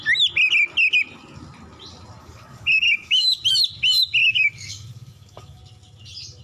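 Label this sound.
magpie-robin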